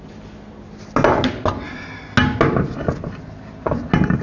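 Heavy steel dually wheel knocking and clanking against the hub and wheel studs as it is lifted and fitted onto the hub: about a second in, a series of irregular metallic knocks, several of them in close pairs.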